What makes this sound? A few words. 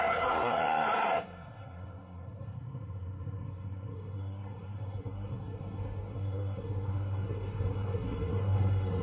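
train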